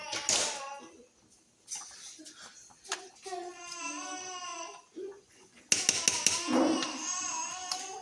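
A teething baby fussing and crying in several drawn-out, high-pitched whines. A short clatter of clicks comes about six seconds in.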